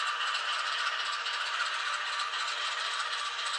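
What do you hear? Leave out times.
GE diesel engine sound from an ESU LokSound V5 Micro decoder, played through tiny 9 mm × 16 mm sugar cube speakers in N scale Atlas Dash 8-40BW locomotives: a steady, thin, rattly running sound with no bass.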